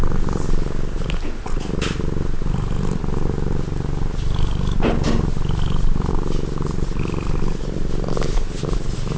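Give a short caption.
Cat purring steadily while a hand strokes its head and cheek, with a few faint clicks over the purr.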